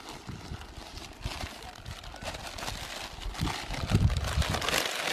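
Plastic bag and newspaper wrapping crinkling and rustling as food parcels are unwrapped by hand, getting louder toward the end.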